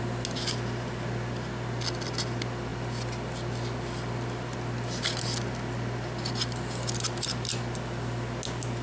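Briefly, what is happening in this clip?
Scattered light clicks, ticks and scratches of small screws and plastic mouse parts being handled during a teardown, a few sharper clicks among them, over a steady low hum.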